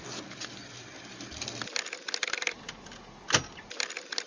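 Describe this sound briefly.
Small clicks and rattles of work on a car's dashboard.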